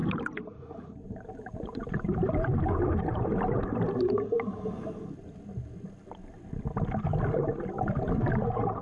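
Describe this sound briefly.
Scuba diver breathing through a regulator underwater: long surges of exhaled bubbles gurgling, broken by short quieter pauses between breaths.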